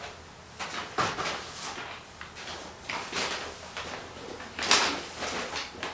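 Irregular rustling and handling of a bag, broken by a few sharp knocks of the kind a cupboard or drawer makes, the loudest knocks about a second in and just past the middle.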